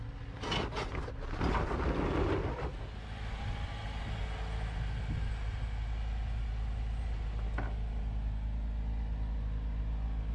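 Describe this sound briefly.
Jeep Wrangler 4xe Rubicon crawling over slickrock, with a steady low rumble.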